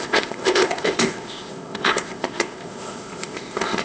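Sharp clicks and snaps of rubber bands and a plastic hook against the plastic pegs of a rubber band loom as a finished charm is pulled off: a quick run of clicks in the first second and a half, then a few more spaced out.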